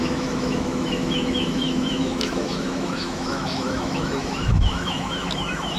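Distant emergency-vehicle siren in a fast yelp, its pitch sweeping up and down about three to four times a second, over a steady low hum. One low thump about four and a half seconds in.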